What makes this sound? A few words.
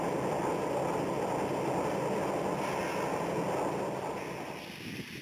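steam locomotive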